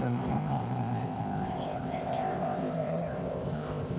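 Detroit Diesel 6V92 two-stroke V6 diesel of a 1991 Orion I bus running, heard inside the passenger cabin. A whine that falls steadily in pitch runs from about a second in to near the end, where the low engine note also drops.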